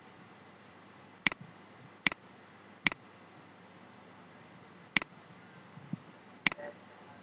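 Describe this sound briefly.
Computer mouse clicking: about eight sharp single clicks at uneven intervals over faint background hiss.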